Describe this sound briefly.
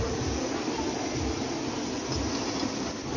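Hot oil sizzling and bubbling as battered chicken chops deep-fry in a large karahi, over a steady low rumble, with a few short scrapes of a metal skimmer against the pan.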